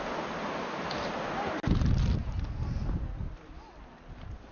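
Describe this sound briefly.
Mountain stream rushing steadily over its stony bed.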